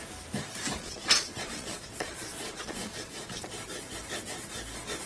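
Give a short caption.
Two colored pencils shading on paper in quick, short back-and-forth strokes, a faint continuous scratching.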